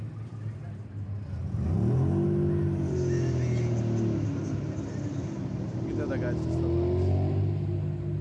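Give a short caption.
Cars accelerating hard past one after another, engines revving.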